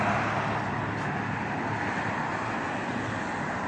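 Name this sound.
motor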